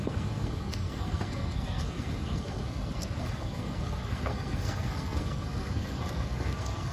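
Steady low rumble of wind buffeting the microphone, with a few faint ticks scattered through it.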